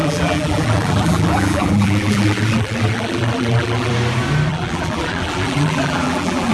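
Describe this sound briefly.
Vintage racing car engine idling, its revs rising and falling slowly a couple of times, with voices around it.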